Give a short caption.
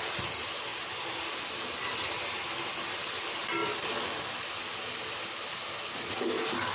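A steel spoon stirring and scraping potatoes and fenugreek leaves in an aluminium pot, in three bouts with clinks against the pot's side, over a steady sizzle of the curry frying on raised heat to cook off the last of its water.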